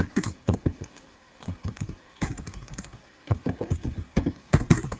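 Computer keyboard being typed on: a run of light key clicks in irregular bursts, broken by two short pauses.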